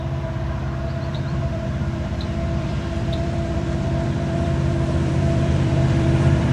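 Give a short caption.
Diesel engines of Union Pacific freight locomotives running steadily with a low, even drone as the train approaches, growing gradually louder.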